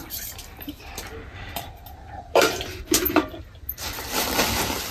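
Dishes being handled: scattered light clinks and knocks, with one sharp knock about two and a half seconds in, then a stretch of rustling near the end.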